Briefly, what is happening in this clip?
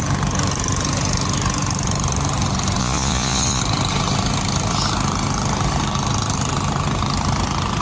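An engine running steadily at a low, even pitch, slowly getting quieter.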